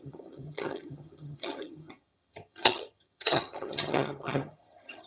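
Domestic electric sewing machine stitching in two short runs, backstitching to lock the end of a seam, with a few sharp clicks in the pauses between the runs.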